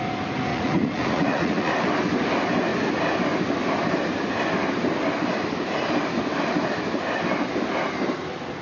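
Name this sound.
level crossing bell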